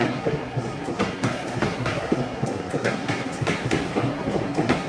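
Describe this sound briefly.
Suburban electric train running.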